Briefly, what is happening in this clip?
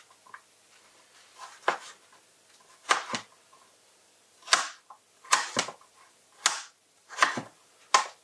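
Kitchen knife chopping butternut squash on a chopping board.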